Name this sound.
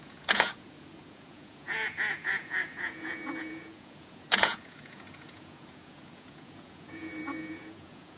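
camera shutter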